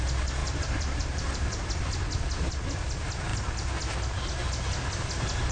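Insects chirping in an even, rapid, high-pitched pulse of about six a second, over a steady low rumble.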